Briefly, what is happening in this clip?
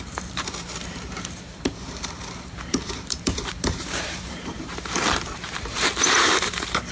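A hand pulling and scraping tangled hair and lint off a Hoover WindTunnel vacuum's bristled brushroll.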